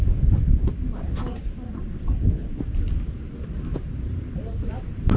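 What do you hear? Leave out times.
Wind on the microphone at the seashore.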